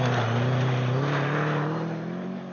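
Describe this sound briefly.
Rally car approaching flat out.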